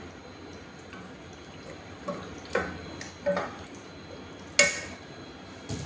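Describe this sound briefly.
Macaroni is scraped out of a plastic strainer into a steel pot, with wet plops and a series of sharp knocks as the spatula and wooden spoon strike the strainer and the pot.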